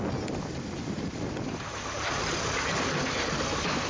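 Tractor engine running steadily, louder and closer from about halfway through.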